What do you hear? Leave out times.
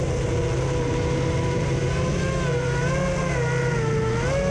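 FPV quadcopter's brushless motors and propellers whining, heard through the onboard camera with a low wind rumble.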